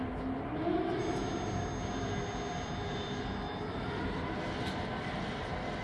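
Steady machinery hum and whir, with a short rising whine about a second in and thin high-pitched tones for a couple of seconds after.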